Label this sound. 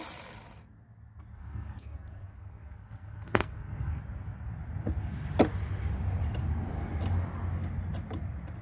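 cordless ratchet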